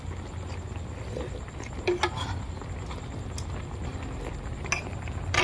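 A few light clinks of a metal spoon and chopsticks against a plate and pan, the loudest near the end, over a steady low hum.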